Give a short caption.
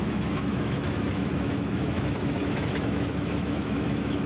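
A truck driving at a steady speed: engine running evenly under road noise, with a steady drone.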